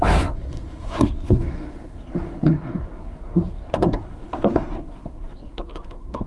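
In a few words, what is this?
cordless drill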